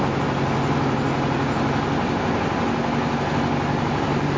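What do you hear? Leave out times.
An engine running steadily, its low drone shifting a little in pitch now and then.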